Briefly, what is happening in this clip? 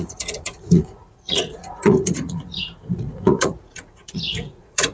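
Irregular clicks, taps and light jangling rattles of hardware being handled and fitted, with some duller thuds in between.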